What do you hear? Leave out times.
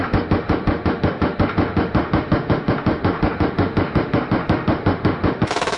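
Fully automatic Glock 17 9mm pistol firing incendiary rounds at a steel target in long bursts.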